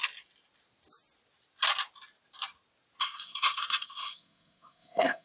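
Scattered small clicks and light ticks as earrings are adjusted by hand on a rotating jewelry organizer, with a cluster of small ticks midway and two sharper clicks near the end.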